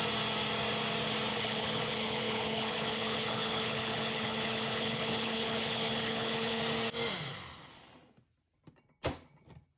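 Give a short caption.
Small electric kitchen appliance motor running at a steady high speed.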